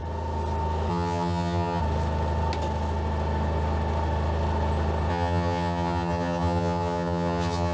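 Kubota RTV520 utility vehicle's engine idling steadily with a constant high whine, while the electric lift lowers the front plow blade. A single sharp tick about three seconds in.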